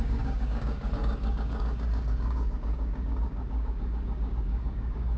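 Steady low rumble of a car's engine and road noise, heard from inside the moving car's cabin.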